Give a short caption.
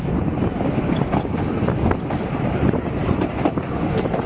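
Narrow-gauge railway carriage running along the track, heard from on board: a steady rumble of wheels on rails with frequent short clicks and clatter.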